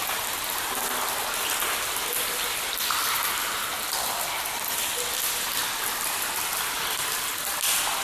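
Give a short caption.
Water drops falling in a cave: many irregular small drips over a steady wash of water noise, with a few louder single drops standing out.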